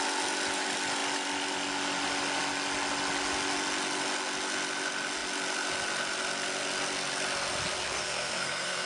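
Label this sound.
jigsaw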